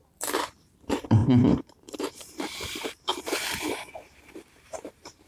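Close-up crunching and chewing of a nacho: a crisp tortilla chip loaded with ground turkey, eaten in irregular crunches for a few seconds.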